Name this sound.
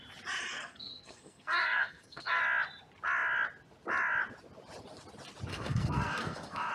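crow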